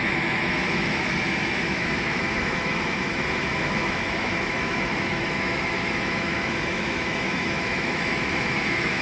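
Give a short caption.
A bee vacuum's motor running steadily with a whine, its hose sucking bees out of an opened wall cavity.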